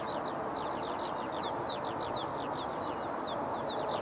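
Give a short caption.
Common kestrel chicks begging in the nest hollow at a feeding: rapid, high, thin chirping calls that keep on without a break, over a steady background hum.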